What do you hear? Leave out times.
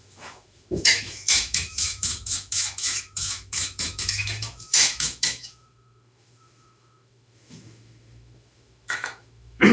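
Hand hammer striking a hot steel bar on an anvil, each blow with a short metallic ring.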